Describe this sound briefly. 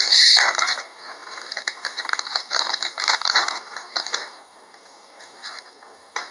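Foil wrapper of a Pokémon TCG booster pack being opened and handled.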